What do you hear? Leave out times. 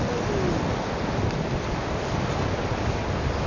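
Wind buffeting the microphone: a steady rushing noise with a heavy, fluttering low rumble.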